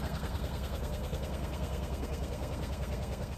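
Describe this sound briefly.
Small vintage tractor's engine chugging under way with a rapid, even knocking beat, heard from a seat on the tractor itself.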